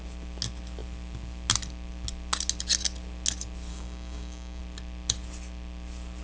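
Small metal-on-metal clicks and scrapes as a punch and a screwdriver push a C-clip off the trigger pin inside a Ruger Mark I pistol frame. A few scattered sharp ticks, with a quick cluster about two and a half seconds in.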